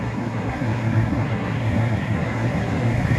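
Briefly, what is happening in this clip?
Steady low machine-like rumble with a noisy hiss over it, growing slightly louder.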